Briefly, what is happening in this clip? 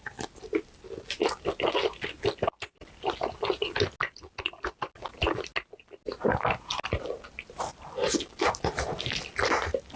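Eating sounds of grilled lamb skewer meat: biting it off the skewer and chewing, irregular wet mouth sounds with frequent sharp crisp clicks and a few brief pauses.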